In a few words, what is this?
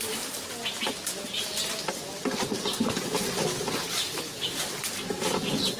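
leaf rustling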